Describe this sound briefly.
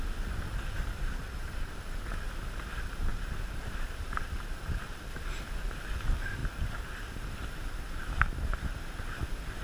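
Wind rumbling on an outdoor camera microphone over a steady high hiss, with a few faint clicks.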